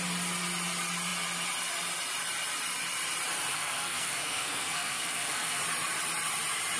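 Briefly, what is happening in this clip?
Car lift lowering a car.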